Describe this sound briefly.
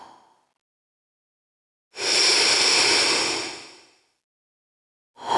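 Three long, breath-like whooshes of noise, each swelling and fading, separated by dead silence.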